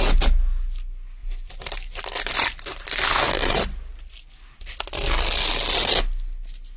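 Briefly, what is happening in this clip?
Velcro hook-and-loop strips being peeled apart one by one.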